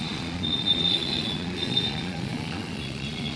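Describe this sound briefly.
Steady low rumble of outdoor background noise, with brief high chirps now and then.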